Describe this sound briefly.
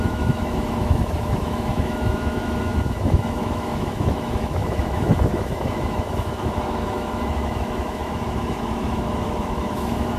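Compressed-natural-gas city bus idling steadily with an even hum, with a few short clicks.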